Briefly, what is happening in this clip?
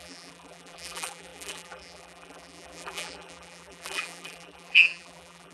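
Caged juvenile red-whiskered bulbul giving short, scattered chirps while still learning to sing.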